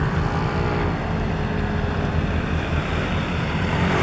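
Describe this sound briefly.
Steady low engine hum.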